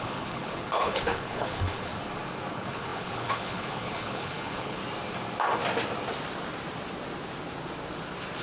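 A long-handled metal pot-ladle clanking against a stainless steel stockpot while ladling bonito stock: two loud ringing knocks a few seconds apart and a lighter one near the end, over a steady hiss.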